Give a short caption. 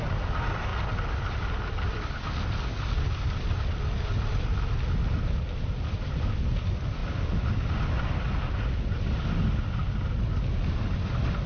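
Wind buffeting a GoPro Hero 8 microphone and skis sliding on groomed snow during a steady downhill run: a continuous low rumble with a hiss over it.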